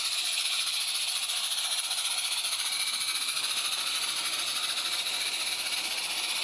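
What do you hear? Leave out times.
Two Accucraft Lynton and Barnstaple live-steam tank locomotives running double-headed, giving a steady hiss of steam.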